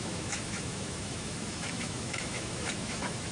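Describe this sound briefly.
Scissors snipping faintly in short, irregular snips, about a dozen, trimming the fibre bristles of a twisted-wire bottle-brush model pine tree into shape.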